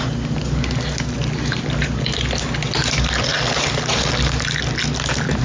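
Close-up chewing of a soft pita sandwich: a bite, then wet, irregular mouth clicks, with light crackles from the aluminum foil wrapper, over a faint steady low hum.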